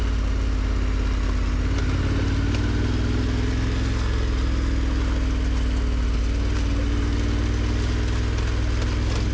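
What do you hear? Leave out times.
KTM 1290 Super Adventure R's V-twin engine running at low, steady revs as the bike rides up a rough dirt track.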